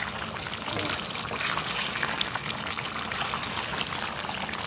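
Chicken wings simmering in curry sauce in a pot, a steady bubbling hiss, with occasional light knocks of a spatula stirring the pot.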